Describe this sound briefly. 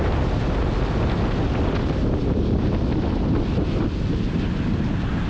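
Steady rush of a car driving on a wet road, tyre and wind noise.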